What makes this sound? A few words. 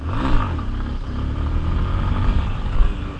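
motorcycle engine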